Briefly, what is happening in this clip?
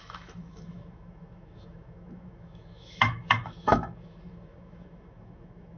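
A recurve crossbow being handled: faint rustling.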